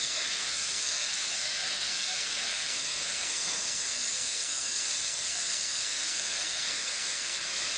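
Steam hissing steadily from a standing steam tank locomotive.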